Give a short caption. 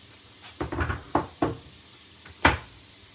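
Knocks and clatter of a knife and a chopping board being handled and put down on a wooden worktop.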